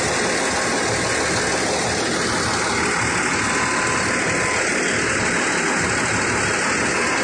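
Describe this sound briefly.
Fire engine's diesel engine idling steadily, heard close up beside the truck.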